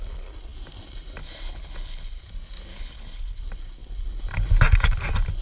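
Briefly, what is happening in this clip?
Snowboard scraping and carving through snow, heard through a pole-mounted GoPro with wind rumble on the microphone and small knocks from the mount.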